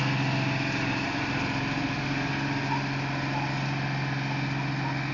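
Box truck's engine running steadily as the truck drives slowly across the grass, a low even hum that dips briefly about a second in.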